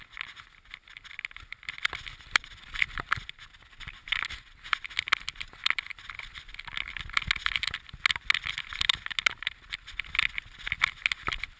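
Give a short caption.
Mountain bike riding downhill on a dirt trail covered in dry leaves: tyres crunching over dirt, leaves and rocks, with a steady run of sharp knocks and rattles from the bike over the rough ground.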